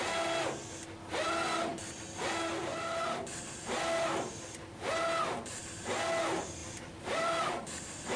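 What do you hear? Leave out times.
Essemtec SMD pick-and-place machine placing metal domes.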